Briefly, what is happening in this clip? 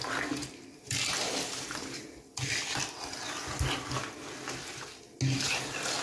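Wooden spoon stirring halved plums in sugar and juice in a pot: wet sloshing in four strokes, each starting sharply.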